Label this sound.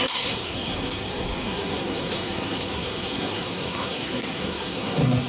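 moulding machine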